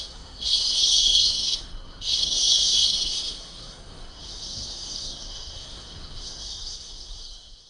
Soundscapes > Nature
Cicadas chirping in the jungle
Cicadas are chirping in the jungle by the Rio Arenal in Costa Rica. Recorded with an Olympus LS-14.
chirp, cicadas, crickets, field-recording, insects, jungle